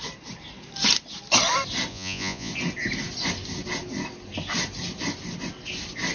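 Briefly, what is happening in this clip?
Garlic, ginger and cumin being crushed and ground on a flat stone grinding slab (sil-batta) with a stone roller: a few knocks.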